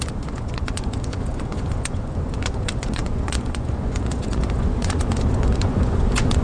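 Wood campfire crackling, with many sharp pops and snaps scattered over a steady low rumble that swells near the end and then cuts off.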